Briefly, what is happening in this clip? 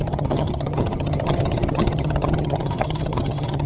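Fishing reel clicking in a fast, even run as a hooked salmon is played on a trolling rod.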